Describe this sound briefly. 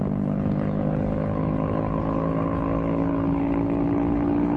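Loud 1993 Suzuki GS500E air-cooled parallel-twin engine through a Takkoni slip-on exhaust with the dB-killer removed, pulling under load.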